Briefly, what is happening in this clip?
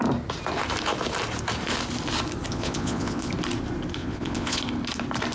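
An empty crisp packet crinkling and crackling as it is pressed and handled while being taped shut with sellotape, in dense irregular crackles.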